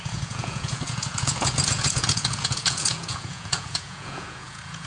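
Paintball markers firing rapid strings of shots: quick sharp cracks, many a second, thickest in the first three seconds, over a steady low hum.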